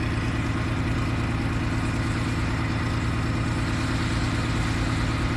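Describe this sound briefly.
HOWO dump truck's diesel engine running steadily at low revs close by.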